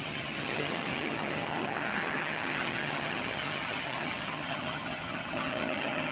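Heavy surf breaking on the shore, mixed with a tractor's engine running as it hauls a fishing boat up the beach on a rope.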